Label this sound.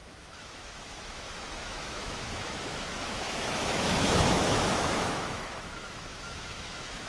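ocean waves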